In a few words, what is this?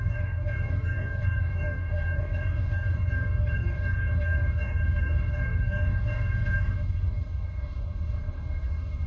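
crossing bell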